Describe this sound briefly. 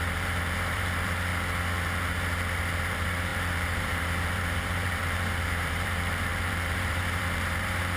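Single-engine light aircraft's piston engine and propeller running at steady power in flight, a constant drone with a steady rush of air over the outside-mounted camera.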